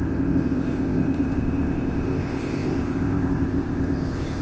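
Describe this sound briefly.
Steady low mechanical hum and rumble.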